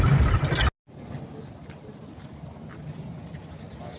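Driving noise of a truck on a gravel road, heard from inside the cab, cut off abruptly about a second in. After that there is only a faint, even outdoor background with a low hum.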